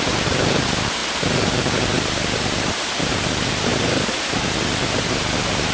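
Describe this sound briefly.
Waterfall tumbling down a rock face, a steady dense rush of falling water, with a low rumble underneath that drops out briefly a few times.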